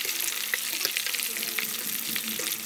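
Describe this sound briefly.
Bread-crumb-coated shrimp deep-frying in hot oil: a steady, dense sizzle and crackle of bubbling oil.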